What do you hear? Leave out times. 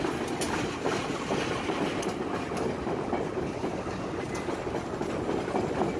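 Diesel locomotive running slowly past with a train of flat wagons.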